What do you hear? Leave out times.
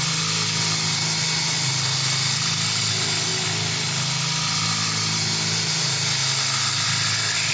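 CNC milling machine's spindle and end mill cutting a metal pulley: a loud, steady machining noise over a low hum.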